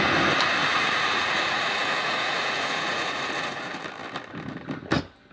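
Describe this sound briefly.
One-cup hot water dispenser running and pouring a stream of hot water into a mug.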